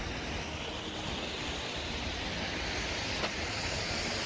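Outdoor road traffic and wind rushing on a phone microphone: a steady, even noise that grows slightly louder, with a single click about three and a half seconds in.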